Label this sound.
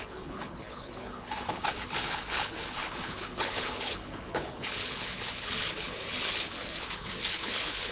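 packaging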